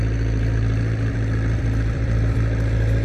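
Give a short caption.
A motor vehicle engine running at a steady pitch, growing gradually louder.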